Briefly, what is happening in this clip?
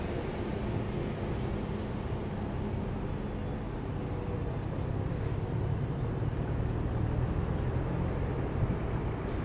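Vehicle driving along a road: a steady engine hum and road noise with no pauses.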